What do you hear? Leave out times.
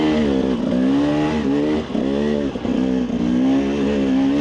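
KTM 300 two-stroke dirt bike engine under load on a trail ride.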